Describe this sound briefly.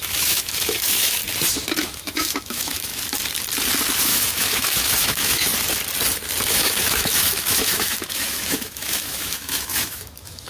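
Packaging crinkling and rustling as a protein skimmer part is handled by hand, with scattered small clicks and knocks.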